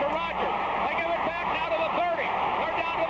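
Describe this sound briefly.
Excited play-by-play announcer shouting nonstop over a loud, steady stadium crowd roar, with the thin, treble-less sound of an old radio broadcast.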